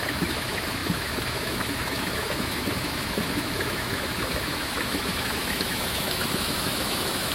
種瓜坑溪, 埔里鎮桃米里, Taiwan - Walk along the stream
Walk along the stream